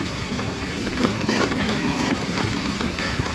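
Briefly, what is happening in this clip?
Mountain bike riding fast down a dirt singletrack: steady wind rush on the microphone and tyre noise on dirt, with scattered clicks and rattles from the bike over bumps.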